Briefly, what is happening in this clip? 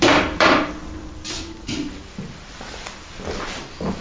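A steel handpan being handled and set down on a stand.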